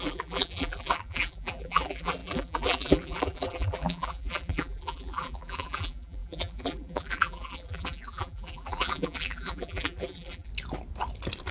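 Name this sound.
chewing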